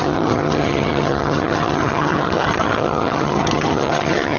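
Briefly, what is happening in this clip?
Steady background hum, with a few sharp clicks scattered through it.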